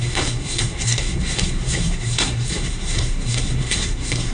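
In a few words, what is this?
trading cards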